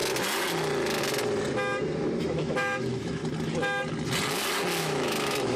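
Old pickup truck's engine running with its tailpipe partly stopped by a rag, revved twice so the exhaust gas rushes out with a loud hiss. Three short tones sound about a second apart between the revs.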